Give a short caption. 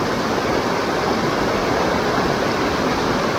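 Mountain stream water rushing steadily, a constant even noise with no breaks.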